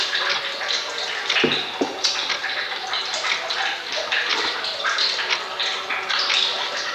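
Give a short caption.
A man slurping and chewing fried noodles, with wet sucking and smacking in irregular bursts and short clicks.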